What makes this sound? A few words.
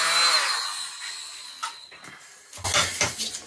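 electric blower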